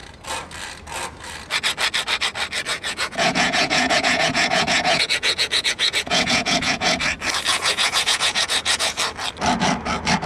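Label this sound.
scraping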